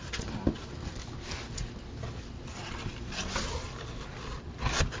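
Cardboard shipping box being handled and its flaps pulled open: scattered rustles, scrapes and light knocks of cardboard.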